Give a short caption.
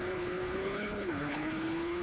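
Kawasaki Ninja RR two-stroke single, running with a new cylinder block and fresh porting.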